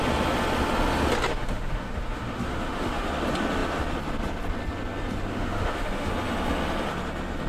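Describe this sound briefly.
Kubota MX5200 compact tractor's diesel engine running close up while the front-end loader handles pine logs.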